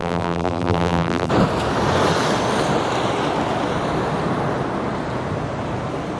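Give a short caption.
Sea waves washing against a concrete breakwater, with wind on the microphone.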